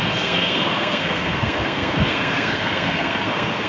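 Steady, even background noise with no distinct events, like a fan or motor running in the room.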